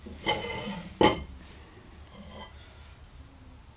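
Tool handling on a wooden workbench: a honing steel picked up and its tip set down on the bench, a short rustle then one sharp knock about a second in.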